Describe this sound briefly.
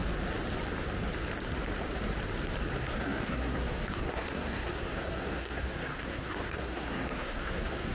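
Rain falling steadily on wet stone paving, an even hiss with a low rumble under it at times.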